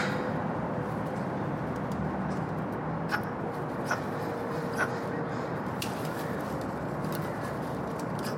Soundscapes > Urban
Every morning I feed a group of crows in my neighborhood. Usually they are more vocal but they don't care for the microphone even though it is hidden inside. This is the crows swooping in and landing on the fire escape where the food is, you can also hear the little tinking when they pick something out of the bowl.
ambience, birds, caw, city, crows, field-recording, life, traffic, urban, wings